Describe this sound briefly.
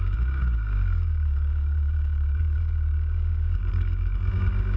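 Kart engines on the grid: first camera handling and scattered knocks.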